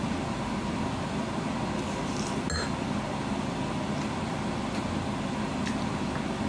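A metal eating utensil clinks sharply once against a dish about two and a half seconds in, with a fainter tap near the end, over a steady low room hum.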